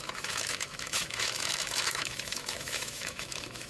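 Stiff paper pages of a handmade junk journal being turned and handled, rustling and crinkling, with one sharper tick about a second in.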